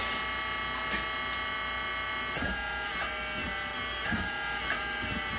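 Hydraulic pump of a 1/14-scale Kabolite K988 RC wheel loader whining steadily while the bucket and lift arms are worked, with several short clicks and knocks from the moving parts.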